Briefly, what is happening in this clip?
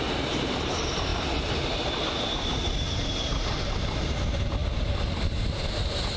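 Hamburg S-Bahn class 472/473 electric multiple unit passing close by at speed: steady rumble of wheels on rails and the cars going past, with a faint high whine coming and going.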